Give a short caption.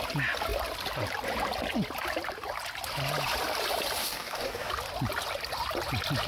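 Shallow canal water running and trickling steadily, with small gurgles.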